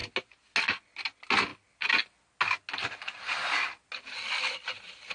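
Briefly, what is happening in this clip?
A cardboard box and a clear plastic packaging tray being handled and slid across a shelf.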